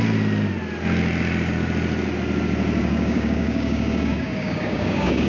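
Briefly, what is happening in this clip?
Leopard 2A6A3 main battle tank's MTU MB 873 V12 twin-turbo diesel engine revving up and down repeatedly as the tank drives through deep mud.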